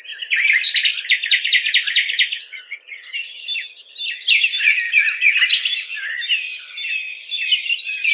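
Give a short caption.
Several songbirds singing together in a dense chorus of chirps and whistles, with louder runs of fast trilled notes now and then.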